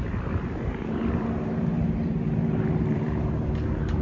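A steady low mechanical drone with a humming tone, like an engine or motor running without change in pitch. A single knock comes right at the start.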